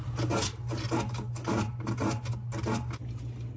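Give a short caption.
Hand rubbing and scrubbing at the aluminum-to-copper tubing joint of a refrigerator evaporator coil, cleaning the leak spot before an epoxy patch.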